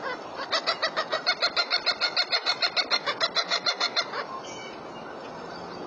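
A bird's rapid call: a run of about two dozen short, clear notes that quickens to about seven a second and lasts about three and a half seconds.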